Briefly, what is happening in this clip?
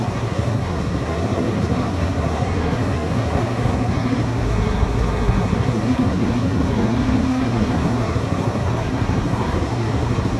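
Mobile crane's diesel engine running steadily under load while hoisting a locomotive.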